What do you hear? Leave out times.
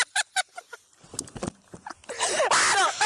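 Voices shouting in a string of short, loud cries, with brief gaps between them.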